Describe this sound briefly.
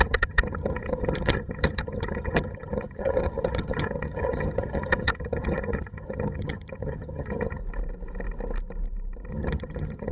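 A motorcycle engine running steadily at low speed over a rough rocky trail, with many short rattles and knocks over the drone.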